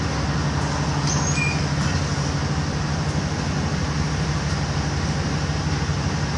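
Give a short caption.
Alexander Dennis Enviro400 double-decker bus's diesel engine running with a steady low drone, heard from inside the passenger cabin.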